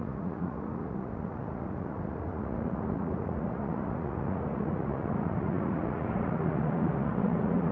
Sound effects > Vehicles
A large jet plane flies past from right to left 1
A large jet aircraft is performing an approach maneuver, recorded using a ZOOM F8N Pro recorder and a RODE NT-SF1 microphone. The recorded signal has been converted to stereo.
jet, takeoff, noise, airplane, landing, engines, maneuver, airport, flight